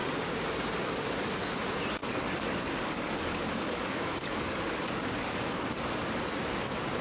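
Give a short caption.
Steady outdoor ambience of insects buzzing, with short high chirps scattered throughout and a few faint sharp clicks.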